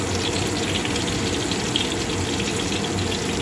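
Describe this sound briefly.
Hot oil sizzling and crackling steadily in a wok as battered fruit fritters deep-fry.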